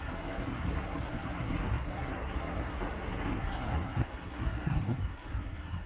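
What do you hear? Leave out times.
Wind buffeting the microphone, with a rushing hiss over a low rumble.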